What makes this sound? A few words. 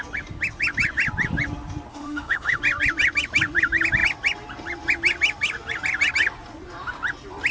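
goose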